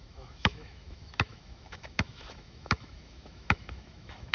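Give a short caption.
Basketball dribbled on an outdoor asphalt court.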